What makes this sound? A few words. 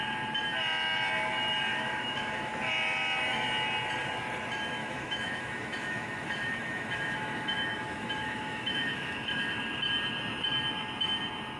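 model train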